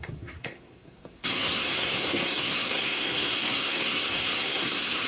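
A few light clicks, then an electric hand mixer switched on about a second in and running steadily, its beaters whipping cream with condensed milk in a plastic jug.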